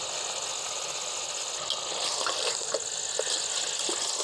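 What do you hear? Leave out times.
Chicken and onions sizzling in a frying pan over a steady chorus of crickets.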